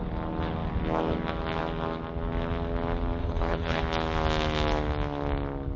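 North American Harvard's Pratt & Whitney R-1340 Wasp radial engine and propeller running at display power as the aircraft passes, a loud rasping buzz. It grows loudest and crackles about three and a half to four and a half seconds in, and its pitch falls as the plane goes by.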